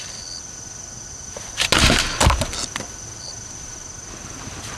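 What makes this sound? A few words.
breaking wood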